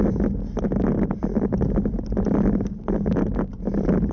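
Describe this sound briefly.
Road bike being ridden on tarmac, heard from a camera mounted on the bike.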